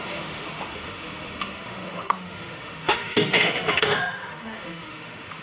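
Metal spoon scraping and clinking against a metal cooking pan while stirring and turning pieces of tilapia: a few single clinks, then a quick run of loud clinks about two and a half to three and a half seconds in.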